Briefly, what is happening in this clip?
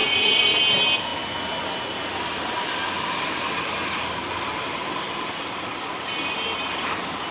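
Vehicle horns honking in short high-pitched toots.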